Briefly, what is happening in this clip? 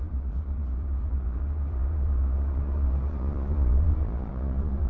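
Low, steady rumble of vehicle traffic.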